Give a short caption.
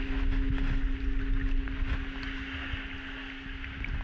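Shallow sea water lapping and splashing around a person wading out of the sea, with small irregular splashes and a steady low hum underneath.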